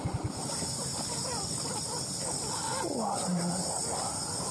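A steady high-pitched chorus of insects. An engine running at idle cuts out about half a second in, and a brief faint call is heard about three seconds in.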